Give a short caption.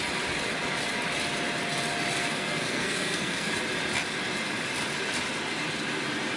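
Passenger railway coaches rolling past: a steady rumble of steel wheels on the rails, with scattered clicks as the wheels cross joints and points, and a faint thin squeal now and then.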